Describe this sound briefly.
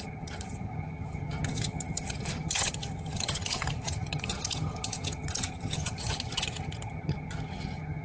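Cadbury Dairy Milk bar's plastic wrapper being torn open and crinkled by hand.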